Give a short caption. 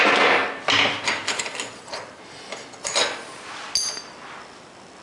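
Steel milling-machine clamp pieces knocking and clanking against a steel bench vise and each other as they are handled, a series of irregular sharp metal knocks.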